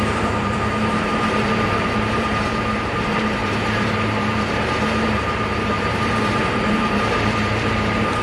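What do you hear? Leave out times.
Fast ferry's engines running at cruising speed.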